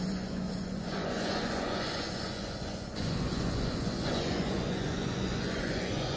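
Gas-welding torch flame hissing steadily as a fitting is welded onto a diesel tank. The sound shifts abruptly in tone a few times.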